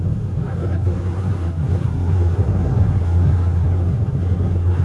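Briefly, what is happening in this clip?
Truck engine running steadily, heard from inside the cab as a continuous low drone.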